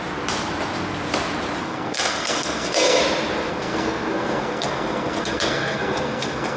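Mechanical clicks and clacks from a DSLR camera being handled: a few scattered single clicks, a quick cluster of clacks just after two seconds, and the loudest, a sharp snap, about two and a half seconds in, over a steady low background.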